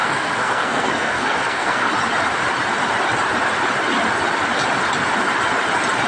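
Heavy rain falling steadily on sheet-metal roofs, a loud, even, unbroken wash of sound with no change in strength.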